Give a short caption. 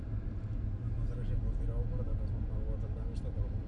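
Steady low rumble of a moving car's engine and tyres, heard from inside the cabin while driving at a constant speed.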